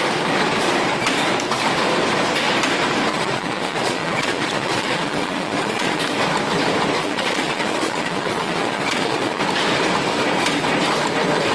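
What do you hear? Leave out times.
Damol FMU 1.7 CNC wire-forming machine running, feeding and bending 1.40 mm wire.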